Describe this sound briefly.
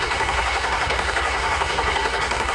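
BMW N55 turbocharged straight-six being cranked over on its starter with the injectors unplugged, so it turns but does not fire: a priming crank to build oil pressure. The cranking starts suddenly and goes on as a fast, even pulsing.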